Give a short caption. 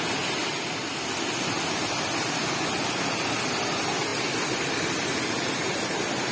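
Waterfall: a steady rush of falling water, with a few light clicks.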